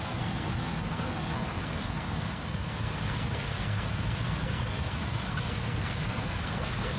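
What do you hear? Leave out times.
Water trickling steadily between rock slabs, over a low rumble.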